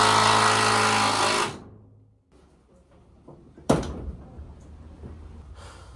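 Cordless drill driving a screw, running steadily for about two seconds, then winding down and stopping. A single knock comes about three and a half seconds in, followed by faint handling noises.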